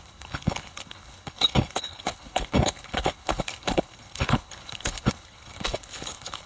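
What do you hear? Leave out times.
Carving axe chopping into a green sugar maple branch on a chopping stump, hewing out a spoon blank.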